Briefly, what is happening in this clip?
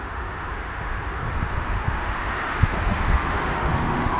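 A passing vehicle.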